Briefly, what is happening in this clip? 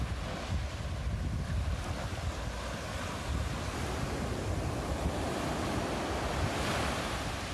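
Small waves washing up a sandy beach.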